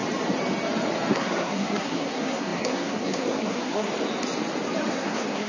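Steady outdoor ambience of a shopping-mall plaza: an even wash of background noise with faint, indistinct distant voices, and a few light ticks.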